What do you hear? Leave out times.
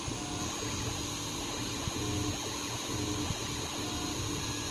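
Hobby FDM 3D printer running a print: its stepper motors give short, clipped whining tones at a few pitches as the print head moves in small steps, over a steady whir.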